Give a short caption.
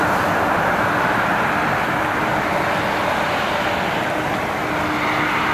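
Jet airliner on final approach: a steady rushing engine noise with a faint droning tone beneath it.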